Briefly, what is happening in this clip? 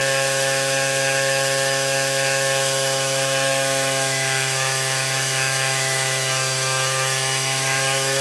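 Electric random-orbit sander running steadily as it sands wood, a continuous motor hum whose pitch shifts slightly a few times.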